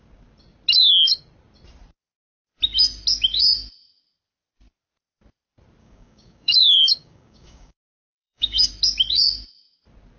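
European goldfinch calling in five short bursts of high chirps, a brief falling pair of notes alternating with a longer twittering run of several notes, with silent gaps between.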